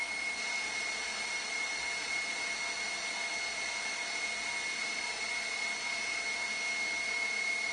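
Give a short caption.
KitchenAid stand mixer motor running at high speed, driving a pasta press attachment that is extruding dough. It gives a steady whine with a strong high tone.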